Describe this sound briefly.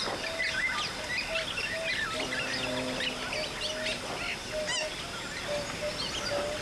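Many birds calling at once: a dense chorus of short chirps and quick sliding whistles, over a steady run of short repeated lower notes.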